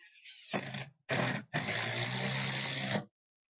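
Cordless impact driver at top speed driving a wood screw into a pine block through a plain bit holder with no clutch. It gives two short bursts, then runs for about a second and a half before stopping, with the screw head sunk below the wood surface.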